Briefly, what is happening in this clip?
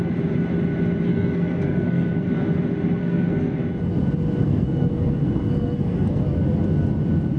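Steady cabin noise of a Boeing 737-800 descending on approach, heard from a seat by the wing: the rush of air with the run of its CFM56-7B engines underneath.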